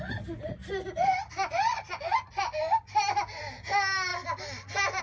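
A toddler laughing and squealing in a quick run of short, high-pitched bursts, with one longer squeal about two-thirds of the way through.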